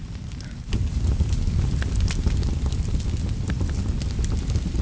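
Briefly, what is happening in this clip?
Dramatised sound of a building on fire.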